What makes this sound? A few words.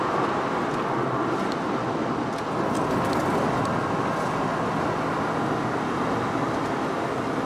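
car interior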